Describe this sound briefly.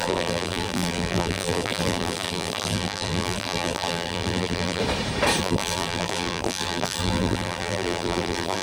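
A train running along the track, its wheels clattering over rail joints in a steady rumble broken by many irregular clicks and knocks.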